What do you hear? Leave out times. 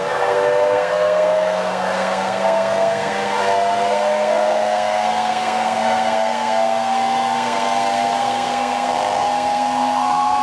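Centrifugal blower's electric motor, run from a homemade rotary phase converter, spinning up slowly.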